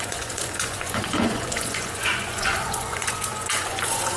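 Eggs being cracked into hot oil in a pan: sharp taps of shell on the pan's rim over a steady sizzle. The sound cuts off abruptly near the end.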